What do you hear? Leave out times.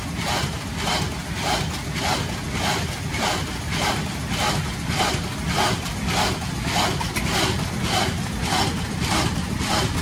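1979 Bobst SP102E 40-inch automatic platen die cutter running in production on carton stock.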